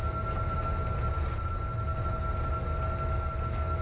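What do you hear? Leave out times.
Cabin noise of a Boeing 777-200ER rolling on the ground after landing: a loud, steady low rumble from the wheels and airframe, with a steady whine from the engines.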